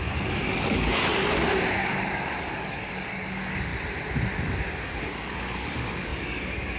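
Road traffic noise with wind on the microphone. A sudden loud rush comes about a second in and fades over the next second, and a car passes close near the end.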